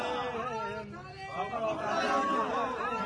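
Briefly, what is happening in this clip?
Several people talking at once in a tightly packed crowd, overlapping chatter.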